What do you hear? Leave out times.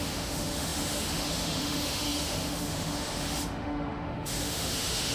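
SATA 5000 RP Phaser spray gun hissing as it lays on waterborne black base coat.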